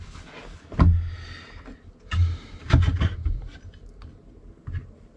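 Workbench handling sounds: a cloth rubbing over a magnifying lamp's housing, with several sharp knocks and clicks as the lamp and parts are moved and set in place, about half a second in, twice around the middle, and once near the end.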